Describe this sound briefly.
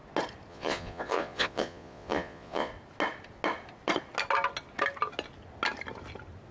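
A broad knife blade being batoned with a wooden stick to split kindling on a wooden stump: sharp knocks, each with a short metallic ring.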